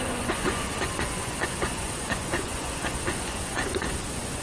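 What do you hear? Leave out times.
Electric skateboard rolling over pavement: faint, irregular ticks and clicks from the wheels and deck.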